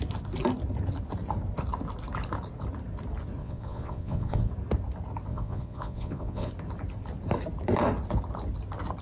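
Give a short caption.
A brindle Akita eating roasted sweet potato from an enamel bowl.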